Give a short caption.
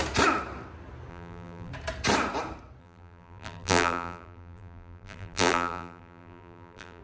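Metal tools clinking and knocking on metal over a steady low hum.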